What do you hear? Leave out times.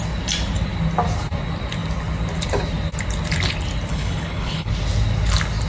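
Soup being ladled into a bowl: broth pouring and dripping, with a few light clicks of the ladle against the bowl and pot over a low steady hum.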